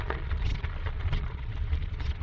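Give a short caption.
Steady rumbling wind noise on a moving camera's microphone, over an even hiss with a few scattered sharp ticks from movement along the trail.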